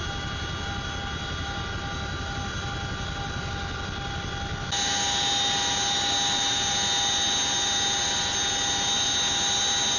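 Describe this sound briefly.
Loud, steady cabin noise of a CH-47 Chinook helicopter in flight: a high whine of several steady tones from its transmissions over a low rumble.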